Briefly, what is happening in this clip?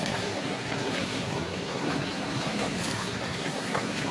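Double-bladed kayak paddle strokes from an inflatable paddleboard: a steady wash of water with a few small drips and splashes scattered through it.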